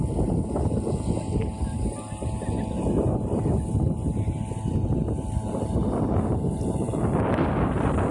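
Wind blowing across the microphone: a loud, steady low rumble.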